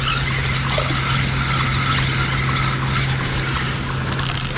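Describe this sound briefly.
A spinning reel is cranked to bring in a hooked fish.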